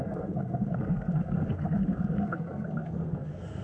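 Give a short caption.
Scuba diver breathing through a regulator: a short hiss of the demand valve on each inhale.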